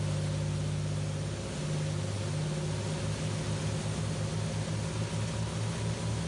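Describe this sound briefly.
Twin Cummins QSC 500 marine diesel engines running hard under way, a steady heavy drone over the rush of the wake.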